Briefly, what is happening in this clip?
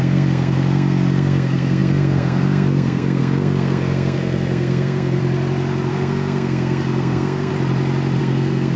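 2006 Suzuki GSX-R600's inline four-cylinder engine idling steadily, with no revving.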